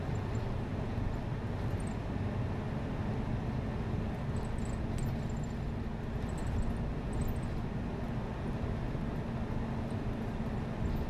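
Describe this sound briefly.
City bus driving in service, heard from inside: a steady engine and road drone with a constant low hum and a few faint rattles.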